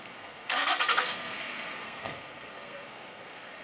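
A car engine starting: a short loud burst about a second in, then quieter running, with a brief thump a little after two seconds.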